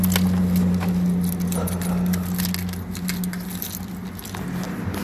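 Keys jangling and clicking, with handling noise inside a car. Under it runs a low, steady vehicle engine hum that stops in the second half.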